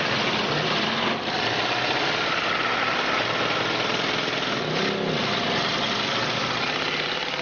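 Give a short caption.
Demolition derby car engines running hard with a dense, steady mechanical noise.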